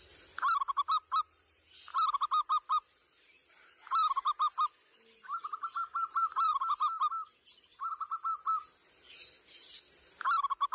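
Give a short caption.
Local zebra dove (perkutut) cooing.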